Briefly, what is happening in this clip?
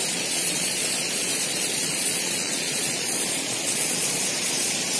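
Small waterfall pouring steadily into a pool, a constant rushing of falling water.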